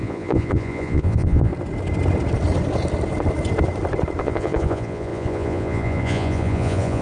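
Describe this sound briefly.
Steel kebab skewers clicking and clinking in scattered clusters as they are turned over a charcoal grill, over a steady low rumble.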